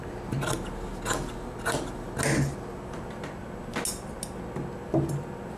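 Scissors snipping through several layers of folded fabric: a handful of separate short cuts, the loudest a little under two and a half seconds in. Near the end comes a metallic clink as the scissors are set into a metal pencil tin.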